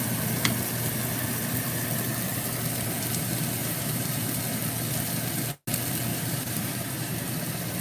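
Frying pan of sautéed tomatoes and egg sizzling gently on low heat, over a steady low hum. The sound drops out for a moment about six seconds in.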